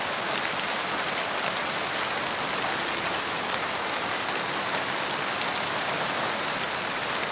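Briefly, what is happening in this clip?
Steady rain falling on a wet tiled porch floor, drops splashing on the tiles.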